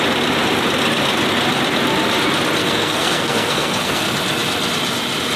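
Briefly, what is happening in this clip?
Tractor engine running steadily under load while pulling a New Holland round baler, with the baler's pickup and bale chamber working through windrowed hay.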